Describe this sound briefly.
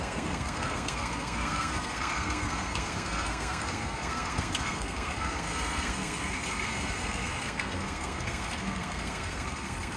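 A noisy bicycle rolling over paving stones: a steady low rumble from the tyres, full of small rattles and ticks from the bike itself.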